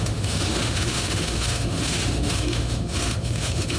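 Thin disposable plastic gloves crinkling and rustling as they are handled and pulled open. The sound is a faint, irregular crackle.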